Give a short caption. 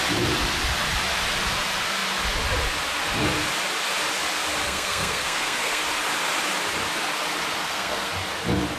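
Shower water running steadily, hissing on a tiled bathroom floor.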